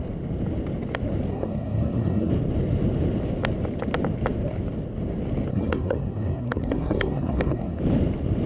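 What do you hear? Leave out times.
Mountain bike riding fast down rocky singletrack: wind buffeting the on-board camera microphone and tyres rumbling over gravel, with frequent sharp clicks and knocks from stones and the bike rattling.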